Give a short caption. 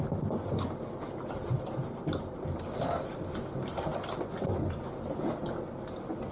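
Close-up eating sounds of oven-baked nachos: tortilla chips being bitten and chewed with irregular crunches.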